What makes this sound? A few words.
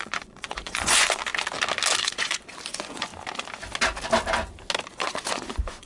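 plastic bag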